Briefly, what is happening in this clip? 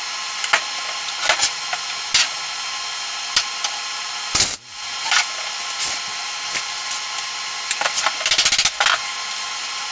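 MIG welder laying short tack welds on a sheet-steel fender patch panel.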